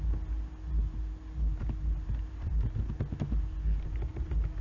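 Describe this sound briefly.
Keystrokes on a computer keyboard picked up close by the microphone, heard as uneven low thumps and short clicks, over a steady electrical hum.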